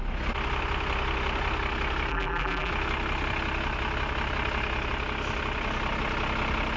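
Leyland DAF 45 truck's diesel engine idling steadily, with an even hiss laid over it that stops suddenly near the end.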